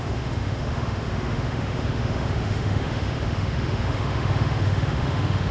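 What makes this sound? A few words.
background rumble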